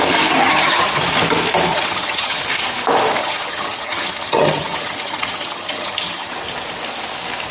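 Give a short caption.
Batter-coated ripe plantain slices sizzling as they deep-fry in hot coconut oil, with scattered sharp taps and scrapes as a slotted turner flips them against the nonstick pan.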